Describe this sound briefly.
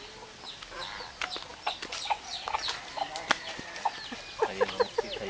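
Backyard chickens clucking.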